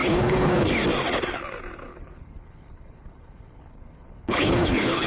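Small quadcopter drone's motors revving up in bursts while the downed drone lies in dry grass. Each burst is a loud rushing noise whose pitch rises and falls. The first burst fades out after about a second and a half, and a second starts about four seconds in.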